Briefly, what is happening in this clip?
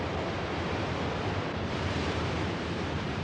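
A powerful waterfall and the churning white-water rapids at its base, a loud, steady rush of water.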